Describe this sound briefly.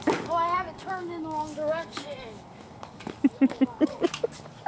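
Children's voices laughing and calling out without clear words, in rising and falling bursts.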